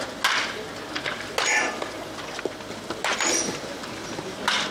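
Wooden baseball bats hitting baseballs in close-range tee and toss batting: about five sharp cracks, spaced unevenly a second or so apart.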